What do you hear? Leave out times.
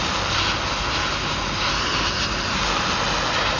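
Handheld propane torch burning with a steady hiss as its flame is played over a honey and brown-sugar glaze on a ham, caramelizing the sugar.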